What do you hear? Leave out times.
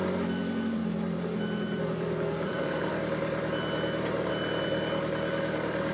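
Alfa Romeo 4C's 1.75-litre turbocharged four-cylinder engine starting.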